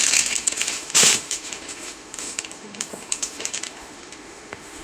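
Clear plastic saree packaging crinkling as it is handled: dense crinkling at first, a sharper crackle about a second in, then scattered faint crinkles and clicks.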